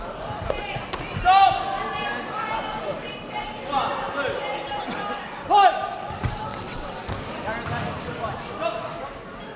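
Voices shouting across a large sports hall during a kickboxing bout, with two loud shouts about one and a half and five and a half seconds in, and scattered thuds of kicks, punches and feet on the mats.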